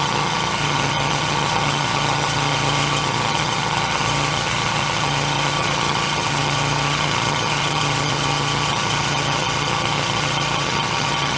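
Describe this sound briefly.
Anest Iwata L22-10 engine compressor, its 5 hp engine running and pumping air at a steady, loud pace.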